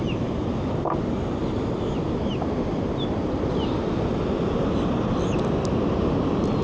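Steady wind on the microphone and ocean surf, with faint short high chirps now and then and one brief sound about a second in.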